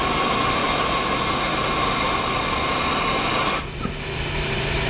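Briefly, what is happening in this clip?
Handheld plumbing torch burning with a steady hiss as it heats a copper sweat joint being soldered.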